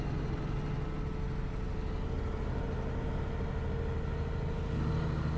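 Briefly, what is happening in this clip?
Semi-truck diesel engine running steadily under load while hauling a loaded trailer up a steep grade.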